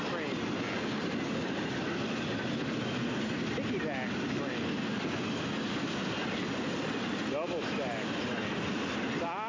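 Intermodal freight train rolling past at close range, its container well cars and trailer flatcars making a loud, steady rumble with wheel clatter on the rails.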